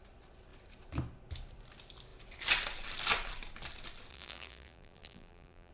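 A foil trading-card pack being torn open and its wrapper crinkled, with the loudest rustle about two and a half seconds in. A soft thump comes about a second in.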